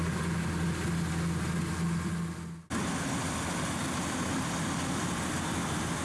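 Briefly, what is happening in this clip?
Kubota rice combine harvester's diesel engine running steadily as the machine cuts rice.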